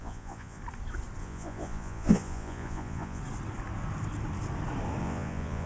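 Wind rumbling on the microphone, with a single sharp knock a little over two seconds in.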